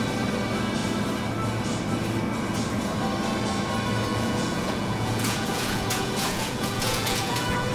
Japan Präfektur ChibaMatsudoShinmatsudo, ７丁目 - Maruetsu-supermarket
this is a walk through my prefered supermarket; this was real shopping to provide you with the original sounds you may hear when go for shopping there;
北葛飾郡, 日本